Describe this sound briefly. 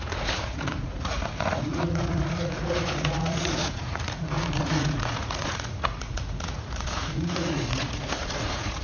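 Paper pages of a handmade spiral-bound flip book being handled and turned, crinkling and rustling.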